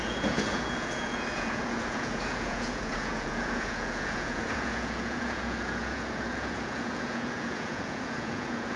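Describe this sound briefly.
Steady machinery noise: a constant low hum over an even rushing sound, with a few faint clicks.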